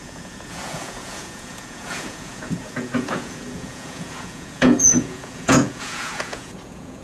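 Wood fire in a stove's firebox being stirred with a hooked metal poker: logs scraping and shifting, with small clicks, then two loud sharp knocks close together near the end.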